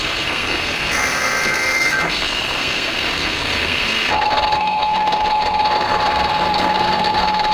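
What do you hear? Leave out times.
Emergency Alert System tornado-warning broadcast.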